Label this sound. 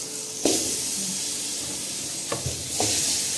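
frying food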